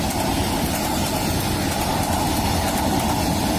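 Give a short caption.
Covered boxcars of a freight train rolling past: a loud, steady noise of steel wheels running on the rails.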